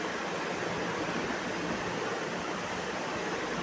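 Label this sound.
background noise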